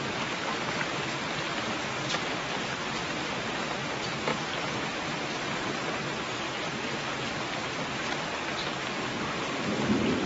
Mortsel, Mortsel, België - garden
this recording is made in my garden by 2 microphones
those microphones record each day automatic at 6, 12, 18 & 24